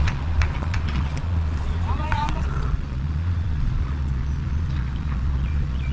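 Steady low wind rumble on a helmet-mounted GoPro's microphone, with a short distant shout about two seconds in.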